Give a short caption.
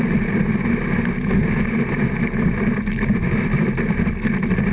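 Loud, steady, muffled rush of wake water and wind at speed on a kneeboard, picked up by a board-mounted GoPro HD Hero 2 inside its waterproof housing. Under it runs the steady drone of the tow boat's motor.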